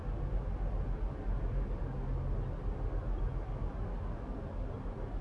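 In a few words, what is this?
ambient noise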